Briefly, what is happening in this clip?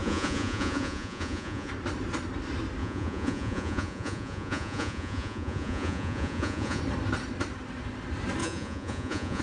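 Loaded freight train of eucalyptus-log wagons passing close by, led by a GE Dash-9 diesel locomotive.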